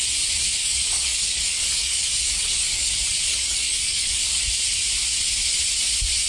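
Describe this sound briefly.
A loud, steady high-pitched hiss, unchanging throughout.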